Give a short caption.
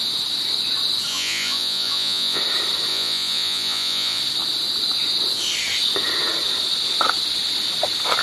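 Tropical rainforest insect chorus: a steady, high-pitched drone that never lets up. Scattered short chirps and clicks sound over it.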